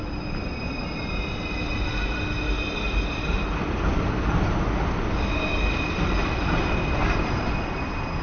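Melbourne tram running along the street with a high steady whine. The whine drops out for a second or two midway and then returns, over a steady low street rumble.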